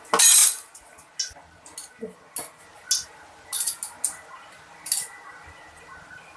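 Hot oil in an aluminium karai crackling with scattered small pops and ticks around a test drop of batter, with one loud clink about half a second in. Near the end a lump of palm-fruit batter goes into the oil and starts to sizzle.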